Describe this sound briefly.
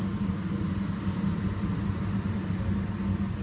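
The passenger ferry Île de Vacances Premier's engines running, a steady low drone heard on the open deck by the exhaust stacks.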